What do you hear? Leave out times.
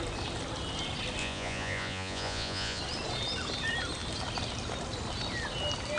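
Birds chirping and calling over a steady background hiss.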